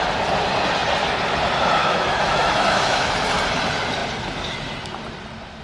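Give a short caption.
Passenger train passing at speed.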